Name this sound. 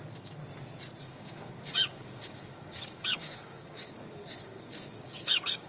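nestling bird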